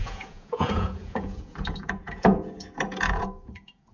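Irregular clicking and rattling of the faucet's small plastic mounting nuts being handled and fitted onto the faucet underneath the sink, with a short pause near the end.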